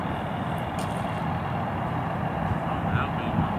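Steady low engine rumble, like an idling vehicle or machinery, with faint distant voices near the end.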